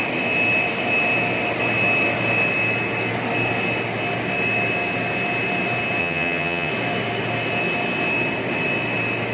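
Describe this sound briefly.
Plastic blown-film extrusion machinery running.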